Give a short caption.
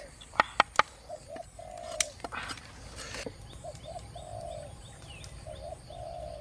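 Birds calling: a dense chorus of quick high chirps fills most of the stretch.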